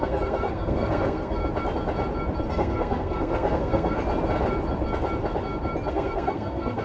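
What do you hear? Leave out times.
Trains passing over a level crossing.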